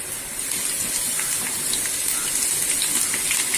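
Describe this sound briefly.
Chopped garlic and onion frying in hot oil in a nonstick kadai, a sizzle with many small crackling pops.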